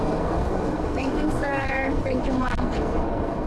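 Subway train carriage running, a steady low rumble throughout, with people's voices talking over it a few times.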